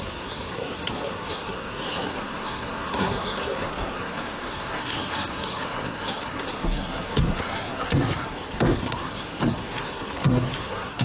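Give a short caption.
Wet clay being slapped and packed by hand around paper-wrapped chickens for beggar's chicken.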